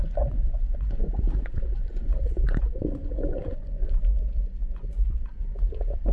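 Muffled underwater sound picked up by a submerged camera: a steady low water rumble with irregular bubbling and scattered clicks.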